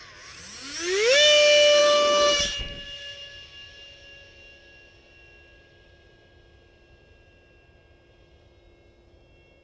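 Electric ducted fan of a 64mm EDF MiG-15 model jet spooling up in a rising whine, then running loud and steady for about a second and a half. A brief thump comes as the loud part cuts off, and after it a fainter whine slowly fades away.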